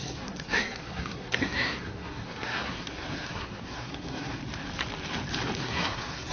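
Footsteps crunching on loose river gravel and cobbles as several people walk, an uneven run of crunches and scrapes.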